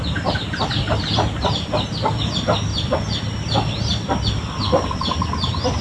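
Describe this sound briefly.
Chickens clucking: a fast, steady run of short repeated clucks, with a constant high-pitched tone behind them.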